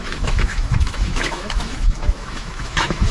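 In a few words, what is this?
wind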